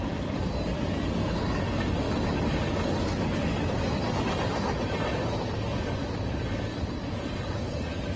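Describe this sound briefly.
Cars of a mixed freight train rolling quickly past, their steel wheels running on the rails in a loud, steady rush.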